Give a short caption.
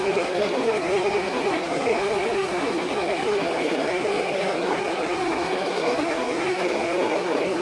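Fireboat's marine diesel engine running steadily in the enclosed engine room: an even drone with a steady higher whine over it and no change in speed.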